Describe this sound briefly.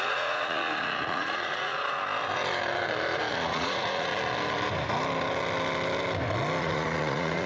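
GMC mega mud truck's engine revving hard through a mud pit, its pitch swinging up and down again and again as the throttle is worked, with mud and water thrown up by the tires.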